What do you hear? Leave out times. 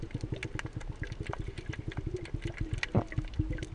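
Muffled underwater sound through a waterproof camera housing.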